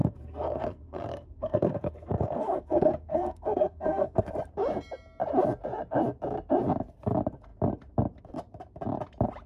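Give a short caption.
Hands rubbing and squeezing filled latex balloons in quick repeated strokes, a dense scraping, rubbing sound.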